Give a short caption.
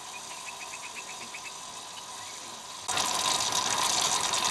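Ferric nitrate and glycine solution boiling in a glass beaker on a hot plate.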